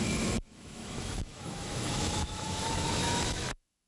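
Jet aircraft engines running loud and steady, with a whine that slowly rises in pitch in the second half. The noise drops out abruptly shortly after the start, builds back up, and cuts off sharply just before the end.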